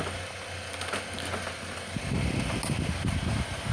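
Comfort Zone fan being handled, with a few sharp clicks, then running close by with a louder, uneven low rush from about two seconds in.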